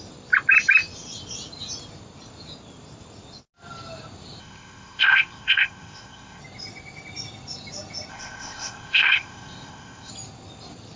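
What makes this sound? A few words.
bulbul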